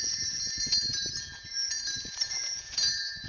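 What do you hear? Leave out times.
Metal bells jingling and chains clinking as a line of chained elephants walks past.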